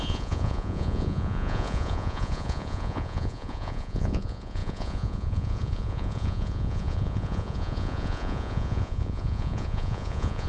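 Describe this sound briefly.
Wind rushing over the camera microphone while a downhill mountain bike runs fast over a dirt trail: tyres rolling on loose dirt, the bike rattling and knocking over bumps.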